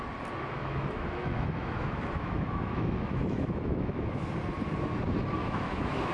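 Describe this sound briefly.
Outdoor street ambience with vehicle traffic.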